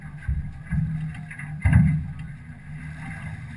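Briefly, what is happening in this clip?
Water slapping and knocking against the hull of an aluminum fishing boat, in irregular bumps and splashes.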